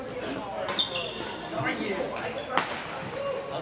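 Badminton rackets striking shuttlecocks in a gym: a few sharp cracks, the loudest about three-quarters of the way through, with brief high shoe squeaks on the court floor and people's voices around.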